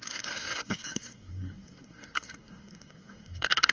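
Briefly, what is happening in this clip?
A hand scratch awl scraping and picking at the base of a pine bowl, heard as short bouts of faint scratching at irregular intervals.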